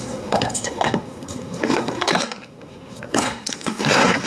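Sharp plastic clicks and knocks as the lid of a pull-cord manual food chopper is fitted onto its bowl. Near the end the cord is pulled, spinning the blades through garlic and ginger with a crunching rattle.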